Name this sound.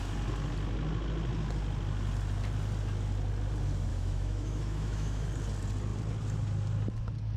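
car engine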